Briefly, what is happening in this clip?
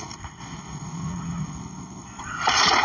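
Shoes shifting on gravel and objects being handled at an open car door.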